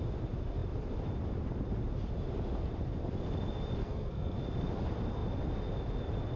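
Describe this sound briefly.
Wind buffeting a roof-mounted GoPro Hero 10 over the road and tyre noise of a car driving along, a steady loud rumble.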